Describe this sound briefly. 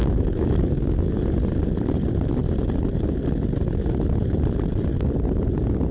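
Adventure motorcycle running at steady road speed, engine and wind heard together from the bike itself.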